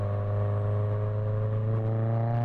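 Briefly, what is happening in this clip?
2016 Subaru WRX's turbocharged flat-four, breathing through an Invidia dump pipe with high-flow cat and R400 turbo-back exhaust, accelerating hard.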